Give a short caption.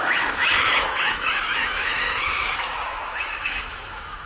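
ZD Racing 08426 1/8-scale electric RC drift car driven hard on asphalt: a high-pitched squeal from its motor and tyres that rises and falls with throttle and braking.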